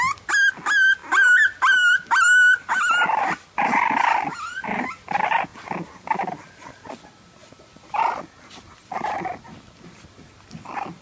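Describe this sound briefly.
French Bulldog puppies playing and squabbling: runs of high, wavering whines and squeals.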